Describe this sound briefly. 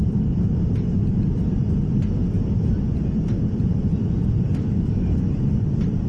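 Steady cabin noise of an Airbus airliner in flight: a constant low rumble of engines and airflow, with a few faint clicks over it.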